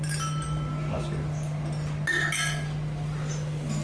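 Small metal spoon clinking against a metal water cup as the ritual sips of water are taken: a light clink about a quarter second in, then a sharp, louder clink that rings briefly a little after two seconds. A low steady hum runs underneath.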